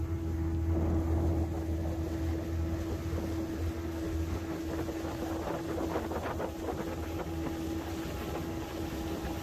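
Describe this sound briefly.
Motorboat engine running steadily under way, a constant drone, with wind and water rushing past the boat.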